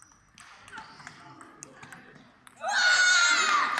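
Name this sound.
table tennis ball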